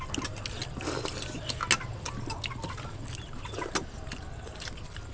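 Metal spoons clicking and scraping against a large metal serving tray, with eating sounds, in short irregular clinks over a steady low hum.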